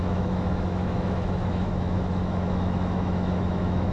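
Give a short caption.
Peterbilt 362 cabover's Caterpillar 3406B diesel running steadily at road speed, a constant engine drone over road noise.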